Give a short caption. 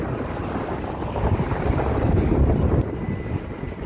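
Wind buffeting the phone's microphone in an irregular low rumble, over the hum of street traffic.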